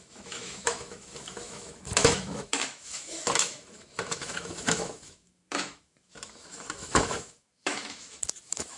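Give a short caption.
Handling noise: irregular clicks, taps and rustles of hands and plastic.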